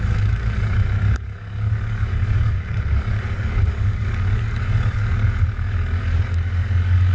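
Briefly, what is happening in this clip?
Racing kart engine running hard, heard up close from a camera mounted on the kart.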